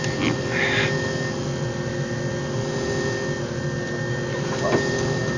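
JFJ Easy Pro disc repair machine running, a steady motor hum and whir as it resurfaces a disc, with a short rustle about half a second in and a sharp tick near the end.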